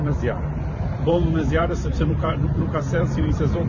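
A man talking over the low, steady rumble of cars passing on the road.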